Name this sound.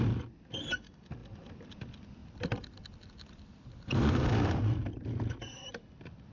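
electric starter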